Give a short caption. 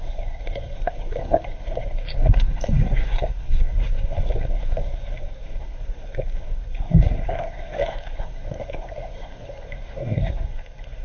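Muffled underwater sound picked up by a camera held below the surface: a low wash of water with gurgles that swell and fade, and scattered dull knocks.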